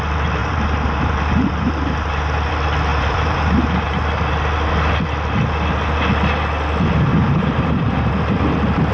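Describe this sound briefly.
International Harvester 956XL tractor's six-cylinder diesel engine running steadily, with the rumble of the tractor and its field roller crossing the field.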